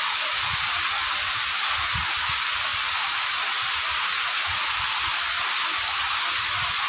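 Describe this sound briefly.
Waterfall rushing: a steady, even hiss with little low end, and a faint low rumble that comes and goes.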